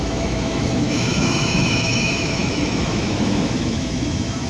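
Hong Kong MTR Mid-Life Refurbishment (Metro-Cammell) electric train pulling out along the platform: the deep growl of its nose-suspended traction motors over the rumble of wheels on rail. A higher hiss joins from about a second in.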